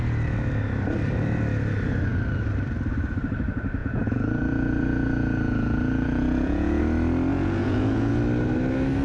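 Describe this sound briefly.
Honda CRF250L single-cylinder engine running at road speed, over a heavy rumble of wind and road noise.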